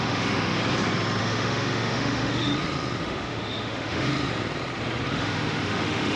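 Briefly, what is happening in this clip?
Royal Enfield Interceptor 650's parallel-twin engine running steadily on the move, with a constant rush of road noise.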